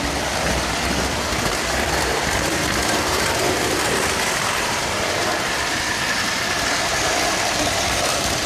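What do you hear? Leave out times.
Large-scale model train running along its track, a steady rumble of wheels on rails heard from a camera riding on the train, with a few sharp clicks.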